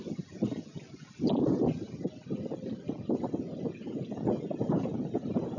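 Wind buffeting the camera microphone: irregular low rumbling and thuds, growing stronger about one and a half seconds in.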